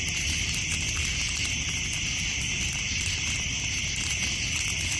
Soundscapes > Nature
This soundscape captures 4 minutes of the ambiance of a campfire at night with crackling of the wood burning and nature sounds in the background.